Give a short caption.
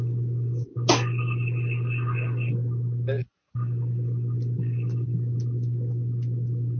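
A steady low hum, loud and even.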